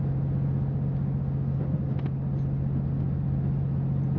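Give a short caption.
Steady low drone of a diesel express train's engine and running gear heard inside the carriage, with faint scattered clicks.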